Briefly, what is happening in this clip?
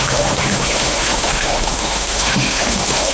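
Recorded water being poured and stirred by hand, a steady trickling and splashing wash.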